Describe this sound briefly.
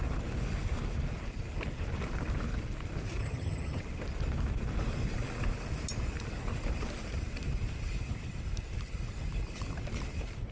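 Mountain bike descending a bone-dry dirt singletrack: wind buffeting the rider-mounted microphone over the rumble of the tyres on the trail.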